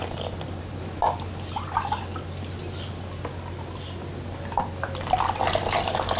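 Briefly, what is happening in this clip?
Water trickling faintly from a glass jug into a mortar.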